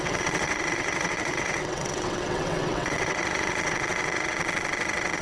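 Thermoacoustic Stirling engine running: a fast, even clatter from its piston in the glass cylinder, with a high whine. The sound drops away for about a second near two seconds in, then comes back.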